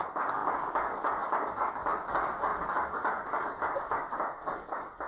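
Applause from a small audience of a dozen or so people clapping, dying away near the end.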